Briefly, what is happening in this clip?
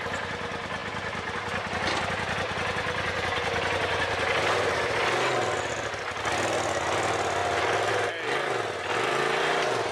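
Polaris RZR Turbo S side-by-side's engine running low and steady.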